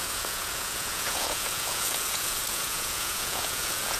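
Sauce-basted crocodile meat sizzling on a grill grate: a steady hiss with scattered pops and crackles.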